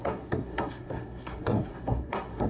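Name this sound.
spoon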